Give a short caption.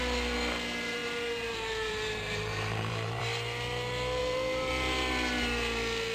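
Vibe 90 radio-controlled model helicopter in flight, its nitro engine and rotor running at high speed.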